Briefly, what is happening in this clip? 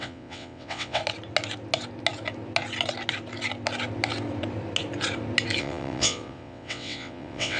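Spoon stirring a thick green herb paste and yoghurt marinade in a glass bowl, with frequent short clinks and scrapes against the bowl.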